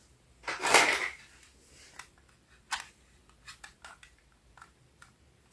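Small hard-plastic toys being handled on a tabletop: a brief scraping rustle about half a second in, then scattered light clicks and taps as a pink plastic toy sewing machine is turned in the hands.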